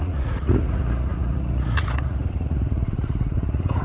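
Yamaha Ténéré 700's parallel-twin engine running steadily at low revs on a rough trail, heard from the rider's position, with a sharp knock about two seconds in.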